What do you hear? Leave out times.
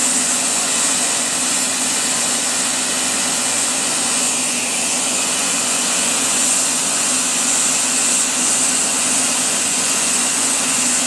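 Compressed air hissing steadily from a leaking unloader (UL) valve under a locomotive, over a steady machinery hum. The leak has cut off the locomotive's tractive effort and halted the train.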